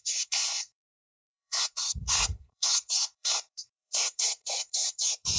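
Airbrush spraying black primer in short bursts of hiss, about four a second, with a pause of about a second near the start.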